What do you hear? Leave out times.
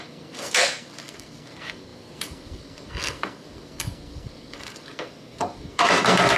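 Screwdriver backing out the screws that hold the oil filter to the valve body of a Chrysler 727 TorqueFlite automatic transmission: small metallic clicks and scrapes.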